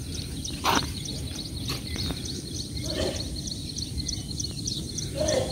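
Outdoor ambience: a steady low rumble with a faint, high chirp repeating evenly about three times a second.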